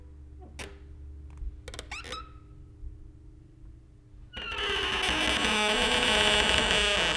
Poznan, Jerzyce district, office - door solo #2
door to the bathroom in my office has the right notes in its hinges. couldn't resist myself to this crisp instrument and ripped a solo quickly